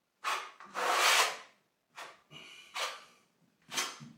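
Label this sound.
trowel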